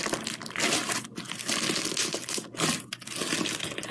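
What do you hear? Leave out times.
Slime squished and pressed by hand, giving dense, irregular crackling.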